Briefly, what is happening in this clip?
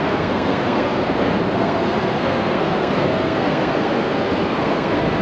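Iguazu Falls' waterfalls: a steady, unbroken rush of heavy falling water, even in level throughout.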